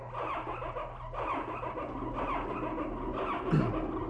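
Six overlapping playbacks of one recorded sound sample, rendered by Csound through the Ounk Python library. Each copy is transposed by a random factor between 0.9 and 1.1, so the copies stack into a dense, wavering layered texture at slightly different pitches.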